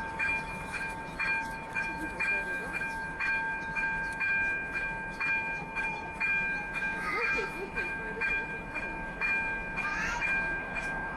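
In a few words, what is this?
crossing bell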